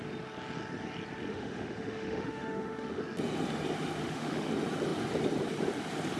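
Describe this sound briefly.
Boat engine running steadily with a low hum, mixed with wind buffeting the microphone.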